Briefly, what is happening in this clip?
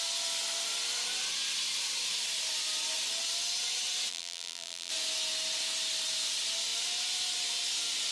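Hydraulic diamond wall saw cutting reinforced concrete: a loud, steady grinding hiss, with a fainter whine that wavers up and down in pitch.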